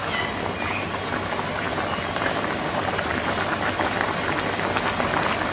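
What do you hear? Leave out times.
Thick pork-belly braising sauce bubbling and crackling in a cast-iron pan, with a spatula stirring through the pork and eggs.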